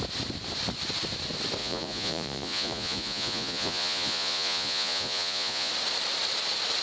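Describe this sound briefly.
Flooded Bisenzio river rushing past in spate, a loud steady wash of churning muddy water.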